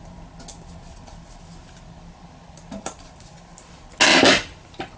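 Small metallic clicks of a screwdriver working the float chamber screws on a Honda VFR400R carburetor, then a loud, brief metal clatter about four seconds in, followed by one more click.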